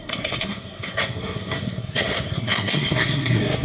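Irregular taps and knocks on a wooden tabletop. A small engine starts running steadily about three seconds in.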